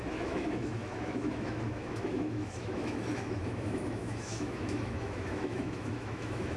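JR West 103 series electric train running on the track, a steady rumble of wheels on rail under a low motor hum.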